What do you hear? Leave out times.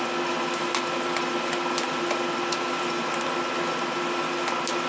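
Steady electrical hum of room tone, with a handful of faint, sharp clicks scattered through it.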